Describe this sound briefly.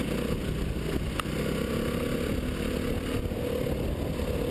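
Dirt bike engine running under way off-road, the revs rising and falling with the throttle, over heavy wind noise on the microphone.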